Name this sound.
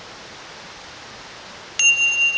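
bell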